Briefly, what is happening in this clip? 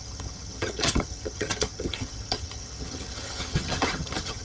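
A cat scuffling inside a cardboard box while batting at a wand toy.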